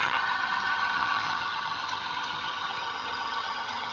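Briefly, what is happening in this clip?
Diesel multiple unit engine sound from a Legomanbiffo 'Llangollen' Class 101 DCC sound file, played through a small bass-enhanced speaker inside a Bachmann Class 101 two-car model as it runs.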